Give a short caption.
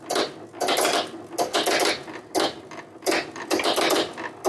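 HP 7475A pen plotter drawing its built-in demonstration plot: a fast, uneven run of mechanical clicks with a motor buzz under them as the pen carriage and paper drive make short strokes.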